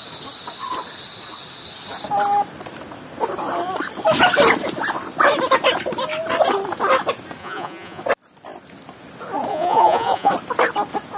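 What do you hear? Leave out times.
A flock of chickens clucking while pecking at scattered feed, with many short sharp clicks among the calls.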